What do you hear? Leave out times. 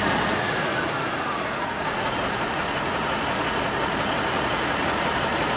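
Semi-truck diesel engine running: its pitch steps up and holds several times.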